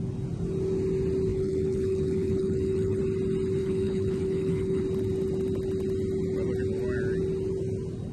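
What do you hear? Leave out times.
Hand-cranked megohmmeter whining steadily as it is cranked to test the insulation of a cooling-tower fan motor and its wiring.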